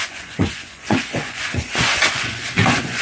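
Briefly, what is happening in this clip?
Tissue paper crinkling and rustling as it is pulled out of a paper gift bag, with sharp crackles throughout.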